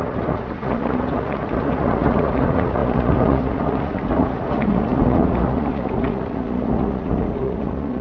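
Thunderstorm: rumbling thunder over steady rain. Near the end a sudden, much louder crash sets in.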